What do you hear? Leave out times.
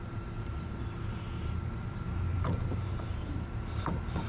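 Scattered knocks and clicks as PVC conduit is handled and fitted against a house's siding and soffit, over a steady mechanical hum.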